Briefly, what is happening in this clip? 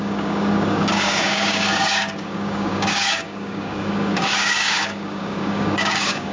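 Excavator's diesel engine running with a steady low hum, heard from inside the cab.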